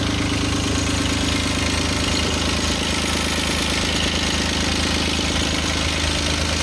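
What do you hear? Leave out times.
Takeuchi TB216 mini excavator's diesel engine running steadily.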